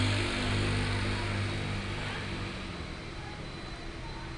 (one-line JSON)
{"title": "Jinzhou St., Zhongshan Dist. - Walking through the Stree", "date": "2014-02-15 18:25:00", "description": "Walking through the Street, Sound a variety of shops and restaurants, Traffic Sound, Walking towards the west direction\nPlease turn up the volume a little.\nBinaural recordings, Zoom 4n+ Soundman OKM II", "latitude": "25.06", "longitude": "121.53", "timezone": "Asia/Taipei"}